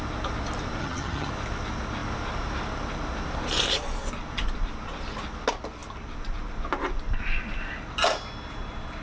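The brass cap of an Esbit alcohol burner set down on the lit burner about eight seconds in, a sharp metallic clink with a short ring, snuffing the flame. Before it come a few small knocks and handling sounds.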